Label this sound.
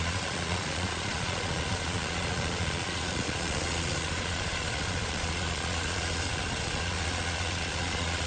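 scooter engine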